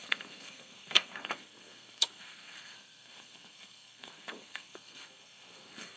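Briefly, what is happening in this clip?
A sheet of paper being folded and creased close to the microphone: irregular rustles and sharp crackling clicks, with a few louder snaps.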